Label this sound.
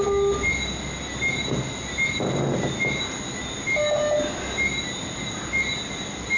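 insects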